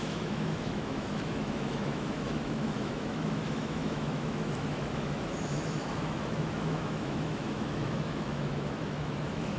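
Steady low drone of a building's air-handling system, an even rushing noise with a constant low hum.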